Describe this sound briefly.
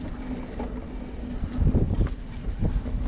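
Wind rushing over the microphone of a mountain bike on a dirt trail, over the rumble of knobby tyres and the frame's rattle, with several harder jolts.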